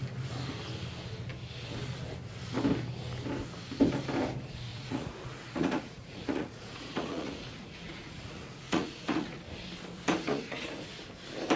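Handheld duster rubbing across a whiteboard, erasing marker writing in a run of short, irregular wiping strokes that start about two seconds in.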